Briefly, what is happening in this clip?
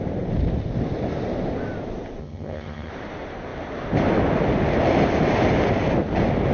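Wind rushing over an action camera's microphone in paragliding flight.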